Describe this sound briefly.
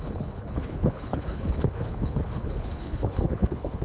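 A vehicle driving on a rough dirt road, heard from inside the cab: a steady low rumble with constant irregular knocks and rattles as it bounces over the uneven surface.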